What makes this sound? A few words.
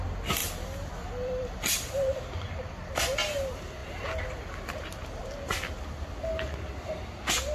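clicks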